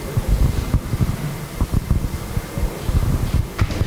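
Handling noise on a live microphone: irregular low rumble and short thumps, as the microphone is being passed for an audience question.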